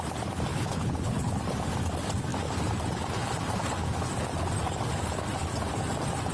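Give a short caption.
Hoofbeats of ridden horses moving fast over sand at the revaal gait, over a steady low rumble.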